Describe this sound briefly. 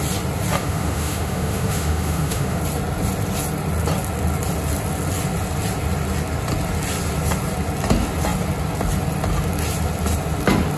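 A spatula stirring and tossing instant noodles with egg in a frying pan, with irregular taps and scrapes of the spatula against the pan over a light sizzle. A steady low hum runs underneath.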